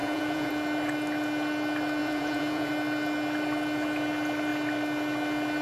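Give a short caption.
Electric foot spa's bubble motor running with a steady hum, water bubbling and fizzing in the basin.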